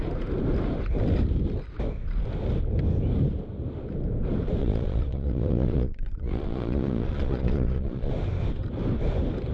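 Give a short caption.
Wind rushing over the microphone of a model rocket's onboard camera as the rocket falls, with scattered knocks and rattles from the airframe.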